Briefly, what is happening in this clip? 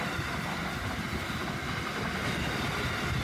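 Long container freight train rolling past, its wagons' wheels rumbling and clattering on the rails, with faint high squealing tones over the top.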